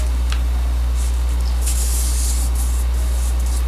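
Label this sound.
paper creasing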